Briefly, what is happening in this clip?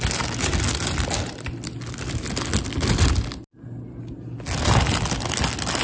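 Plastic bag crinkling and rustling as fruit is taken out of it and put into a hollowed-out watermelon, in three long bursts after a quieter start.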